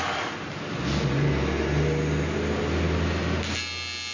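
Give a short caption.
AC TIG welding arc on aluminium, a steady electric buzz.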